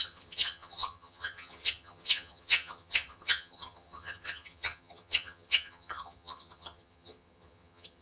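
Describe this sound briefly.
Wet, open-mouthed chewing of a big wad of bubble gum.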